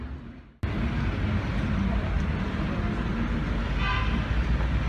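Street traffic noise, a steady low rumble of passing vehicles, with a short horn toot about four seconds in.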